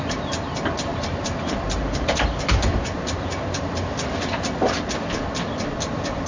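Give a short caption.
Kitchen timer ticking faintly and steadily, the countdown running on a batch of cookies, with a few soft knocks.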